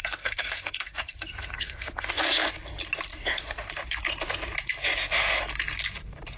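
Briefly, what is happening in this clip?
Noodles slurped and chewed.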